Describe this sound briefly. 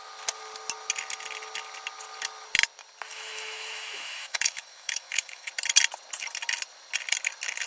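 Pipe wrench and metal compressor fittings clinking, scraping and rattling in a long run of quick, irregular clicks as the wrench is worked onto the pressure-switch manifold.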